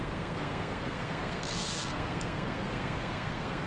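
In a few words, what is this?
ambient noise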